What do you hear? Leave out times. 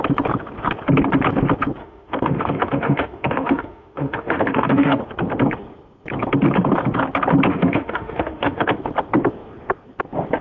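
Typing on a computer keyboard.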